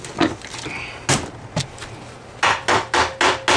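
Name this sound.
power drill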